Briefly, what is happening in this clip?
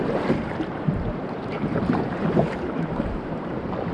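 Swift river current rushing steadily around a kayak.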